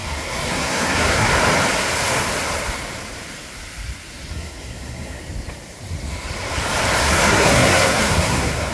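Small sea waves breaking and washing up a coarse sand beach. Two waves swell and fade, one peaking about one and a half seconds in and the other near the end.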